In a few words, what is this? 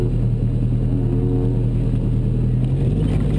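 car engine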